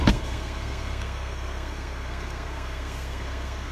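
Steady low hum inside a car cabin, with a single thump shortly after the start.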